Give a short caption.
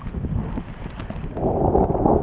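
Sea water splashing and churning around an action camera as a man dunks his upper body into cold surf, with wind buffeting the microphone.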